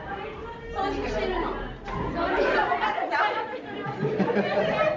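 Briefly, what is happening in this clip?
Lively chatter of several schoolgirls talking over one another.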